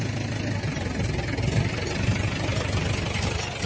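Steady low drone of an engine running at idle, with a few faint light clicks over it.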